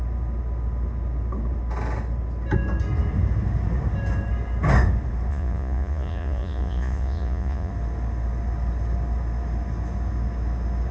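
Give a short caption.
Meitetsu electric train heard from inside the front cab: a steady low running rumble and hum as it slows and comes to a stand.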